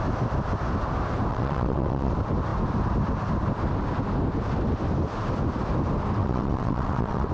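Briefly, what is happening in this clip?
Motorcycle riding at a steady speed: steady wind rush over the microphone, with the engine's low hum showing through now and then.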